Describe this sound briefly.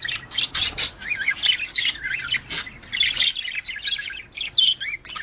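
Budgerigars chattering, a dense, unbroken stream of chirps, warbles and squawks.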